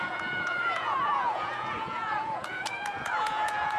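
Football crowd yelling and cheering as a play unfolds, several voices shouting over each other, with handclaps joining in about two-thirds of the way through.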